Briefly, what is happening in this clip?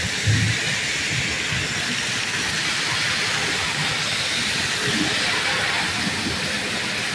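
Heavy torrential rain pouring steadily, a dense hiss of downpour.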